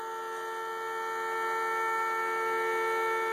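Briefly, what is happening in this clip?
Stepper motors of a Rostock Max delta 3D printer whining as they drive the carriages.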